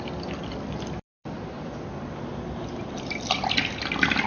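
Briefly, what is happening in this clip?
Liquid poured into a cooking pot, splashing and trickling.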